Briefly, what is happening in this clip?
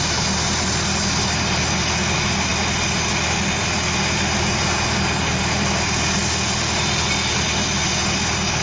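Twin rear-mounted turbofan engines of a small business jet running at taxi power: a steady jet whine over a low hum, its high tones slowly drifting in pitch.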